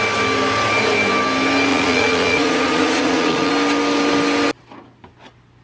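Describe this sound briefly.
Vacuum cleaner running loud and steady, its motor whine shifting pitch slightly.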